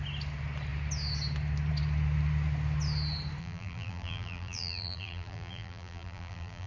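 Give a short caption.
Backyard birdsong.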